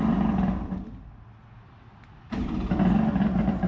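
Two-stroke, three-cylinder jet boat engine revved in two bursts: about a second of throttle at the start, a drop back to a lower run, then a longer rev from about two and a half seconds in.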